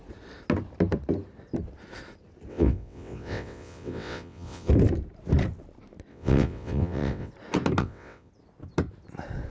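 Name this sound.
kayak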